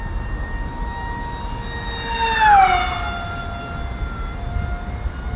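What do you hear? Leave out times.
HEE Wing F-01 FPV flying wing's motor and propeller whining as it flies past.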